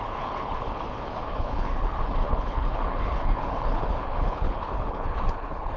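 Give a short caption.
Suzuki Jimny driving.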